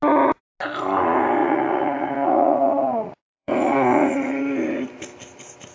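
A person's voice making long, drawn-out groaning monster sounds, two sustained groans whose pitch sinks at the end, voicing the toy creatures. The sound breaks off abruptly several times at edit cuts.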